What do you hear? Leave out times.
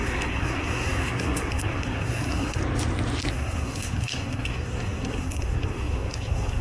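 Cats eating, with small wet chewing and licking clicks scattered throughout over a low steady hum.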